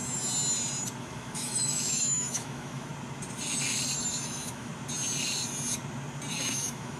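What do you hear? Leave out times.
Nail being filed over a running Nova Flair II nail dust collector, whose fan runs steadily at full speed under the filing.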